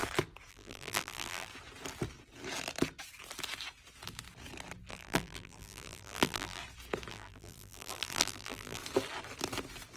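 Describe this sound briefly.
Blocks of gym chalk coated in cornstarch squeezed and crumbled by hand: squeaky cornstarch and crunching chalk in a dense, irregular run of sharp crackles.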